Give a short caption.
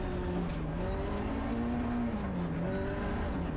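Rally car engine heard from inside the cabin, at full effort on a stage: the revs climb and drop again and again as the driver works through the gears and slows for corners.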